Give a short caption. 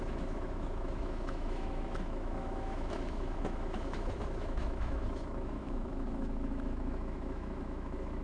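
Mercedes-Benz Citaro Facelift city bus engine idling with a steady low rumble.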